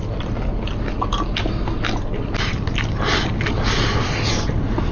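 People eating braised mackerel and rice: chewing and biting, with short clicks of chopsticks against bowls and scraping as rice is shovelled in.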